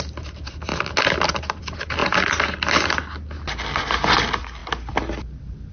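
Plastic mask pouch crinkling and rustling as a face mask is pulled out of it, in quick uneven crackles with the sharpest ones a little past a half and two seconds in; it stops about five seconds in.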